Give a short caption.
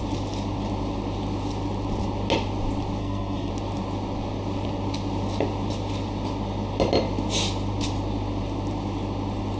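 A knife cutting and trimming a block of raw beef sirloin on a plastic cutting board: short strokes through fat and meat, with several sharp knocks on the board.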